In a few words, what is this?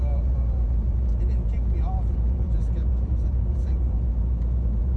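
truck engine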